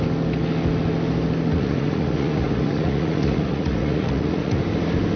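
Cabover semi truck's diesel engine running steadily at road speed under a heavy trailer load, heard inside the cab with road and tyre rumble.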